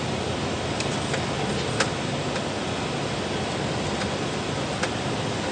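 HGV lorry's engine and tyre noise heard inside the cab while driving at steady speed, with a few faint clicks.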